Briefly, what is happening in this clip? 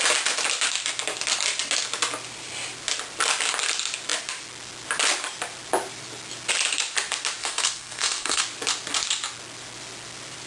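A dog chewing a plastic water bottle: irregular crackling and crunching of the plastic under her teeth.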